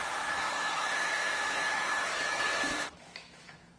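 Electric heat gun running: a steady rush of blown air with a thin high whine. It switches off abruptly about three seconds in.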